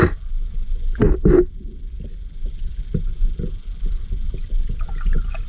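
Muffled underwater sound picked up by a camera submerged in a river: a steady low rumble of moving water on the housing, a burst of noise at the start and two sharp knocks about a second in, then faint scattered ticks.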